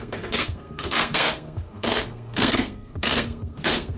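Adhesive black vinyl band being peeled off the painted cardboard body tube of a model rocket, in about seven short ripping pulls.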